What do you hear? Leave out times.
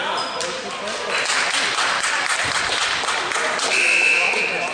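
A basketball bouncing on a hardwood gym floor amid spectator chatter, echoing in a large hall, with short high squeaks scattered through.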